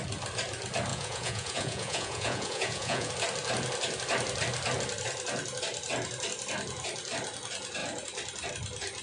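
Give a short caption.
Sewing machine running steadily, its needle stitching through fabric in a rapid, even clatter.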